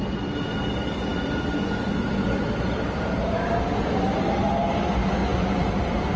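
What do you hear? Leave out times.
LA Metro light-rail trains.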